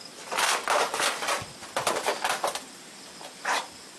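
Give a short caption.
Footsteps crunching on gravel.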